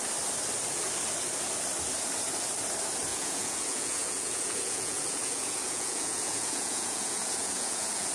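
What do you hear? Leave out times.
Bigar Waterfall: many thin streams of water falling over a moss-covered rock dome and splashing below, a steady, even rush of falling water.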